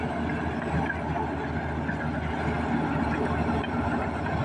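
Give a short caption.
Komatsu D61EX crawler bulldozer running steadily as its blade pushes a load of dirt and rock, with diesel engine noise and the wavering whine of the machine continuing throughout.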